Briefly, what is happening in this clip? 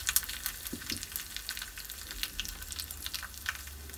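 A tempering of mustard seeds, dried red chilli and curry leaves sizzling and crackling in hot sesame oil in a small pan, with scattered sharp pops throughout.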